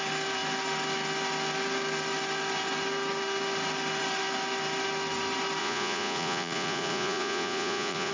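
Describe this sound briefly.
Two Makita 18V cordless hammer driver-drills, a BHP458 and a BHP459, both drilling into a concrete block at once. Their two motors whine steadily and loudly over the noise of the bits cutting the concrete.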